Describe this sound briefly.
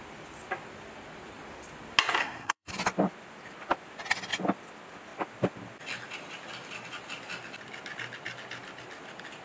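Sharp metal knocks and clinks, single or in short runs, as the valve springs and valves are worked out of a diesel engine's cylinder head.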